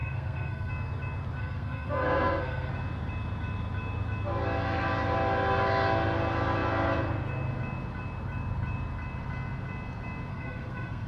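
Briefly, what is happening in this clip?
BNSF freight train's diesel locomotives approaching with a low rumble that grows louder, the lead locomotive sounding its multi-chime air horn in a series of blasts.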